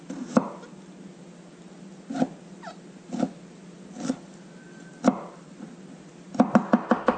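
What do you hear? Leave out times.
Kitchen knife chopping on a wooden cutting board.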